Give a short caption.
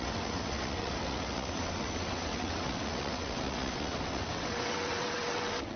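Paper-making machinery running in a mill: a loud, steady mechanical rush and hum with faint whining tones.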